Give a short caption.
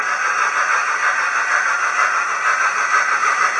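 OO-gauge model train running along the track: a steady whirring, rolling noise of small wheels on the rails, heard close.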